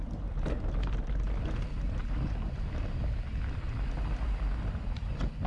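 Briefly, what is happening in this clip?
Wind buffeting the microphone of a camera riding on a mountain bike: a steady heavy rumble, with tyre noise and scattered knocks and rattles from the bike rolling over a forest trail.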